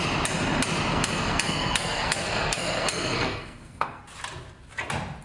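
Hand hammer beating on the front shock absorber's lower end to knock the shock free of the truck's axle. About ten quick, even blows come in the first three and a half seconds, then a few lighter, scattered knocks.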